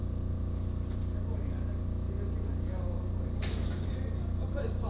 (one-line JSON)
{"title": "Yancheng District, Kaohsiung City - Small alley", "date": "2015-01-29 17:12:00", "description": "Small alley, Sewer Construction", "latitude": "22.62", "longitude": "120.28", "altitude": "11", "timezone": "Asia/Taipei"}